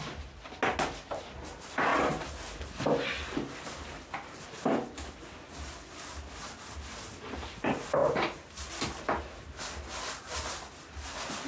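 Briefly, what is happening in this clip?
Wallpaper glue being spread onto a painted wall: irregular rubbing and scraping strokes against the wall surface.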